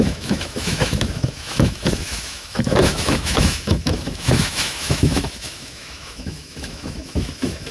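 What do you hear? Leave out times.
Irregular clicks, knocks and rattles of hands and tools working on a car's plastic underbody panels and trim clips. They come in two busy stretches with a quieter spell between.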